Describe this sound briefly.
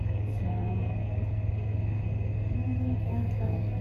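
A steady low engine hum throughout.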